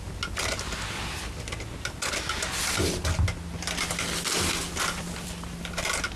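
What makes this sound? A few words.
handling noise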